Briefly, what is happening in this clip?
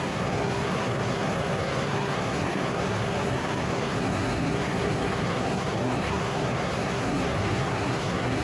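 A waterfall pouring over rock into a pool, a steady, loud rush of water.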